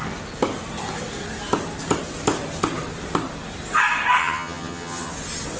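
A heavy knife chopping skipjack tuna flesh into chunks on a wooden block: six sharp knocks over about three seconds. Then a short, loud call about three and a half seconds in.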